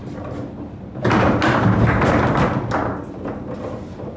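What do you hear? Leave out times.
Foosball table in play.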